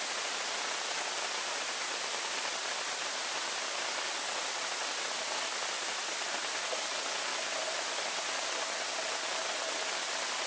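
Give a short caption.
Steady underwater hiss of a swimming pool, heard through a camera resting on the pool floor. A faint steady whine comes in late.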